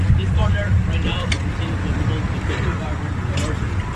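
Small tour boat's engine running slowly with a steady low rumble, water sloshing against the hull, and a few brief faint calls or voices over it.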